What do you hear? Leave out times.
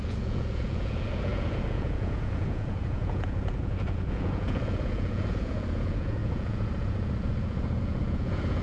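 Suzuki V-Strom 650's V-twin engine running steadily at low revs while the motorcycle rolls slowly.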